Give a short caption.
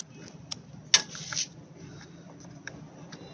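Steel spanner clinking against a nut and the generator's metal cover as the nut is worked loose.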